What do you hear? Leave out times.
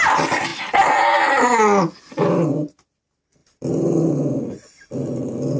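Small dog growling in a string of short, low growls while being held in a bath.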